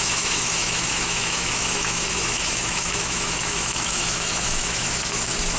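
Flour-dredged trout sizzling steadily as they shallow-fry in hot oil in a skillet, with a couple of faint clicks from a fork moving the fish in the pan.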